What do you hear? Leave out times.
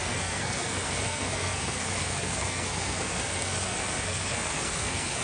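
Steady rush of water spilling over rocks in a small landscaped stream, with a low steady hum underneath.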